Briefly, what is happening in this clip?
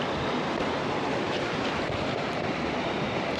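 Shallow creek water running steadily.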